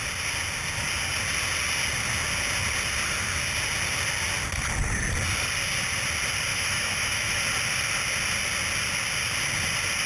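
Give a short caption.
Wind buffeting the microphone of a camera on a planing windsurf rig, over the steady rush and hiss of water and spray.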